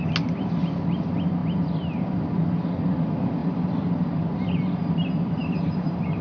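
Outdoor ambience of birds chirping, over a steady low hum, with a single sharp click about half a second in. At the very end the spring-piston air rifle's shot begins.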